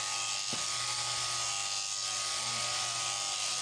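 Electric sheep-shearing handpiece running steadily, its comb and cutter buzzing through the fleece as the sheep is shorn.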